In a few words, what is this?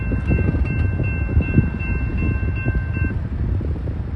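train horn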